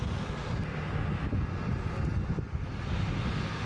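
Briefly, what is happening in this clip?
Jet airliner engine noise on an airport apron: a steady rumble with a hiss on top.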